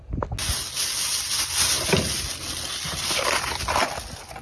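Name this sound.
dog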